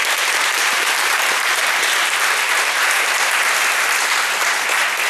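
Audience applauding, tapering off near the end.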